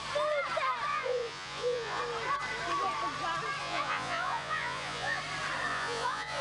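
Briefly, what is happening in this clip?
Many young children shouting and shrieking at play over running, splashing water. A steady low hum runs underneath.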